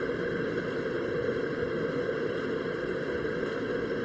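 Steady background noise, strongest at the low end, with no distinct events.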